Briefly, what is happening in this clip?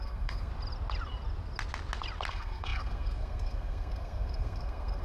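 Wind buffeting the microphone with a low, steady rumble, over a faint, even pulsing chirp of crickets.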